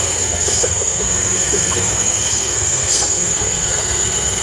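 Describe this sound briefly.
A scale RC rock crawler truck creeping over rocks, its small electric motor and gears whirring low, with a few faint clicks of tyres on stone. Over it runs a steady high-pitched insect drone from the surrounding forest.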